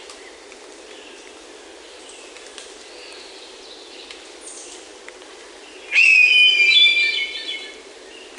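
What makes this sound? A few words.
songbirds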